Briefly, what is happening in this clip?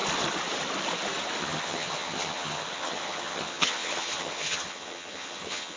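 Small waterfall pouring over boulders, a loud steady rush.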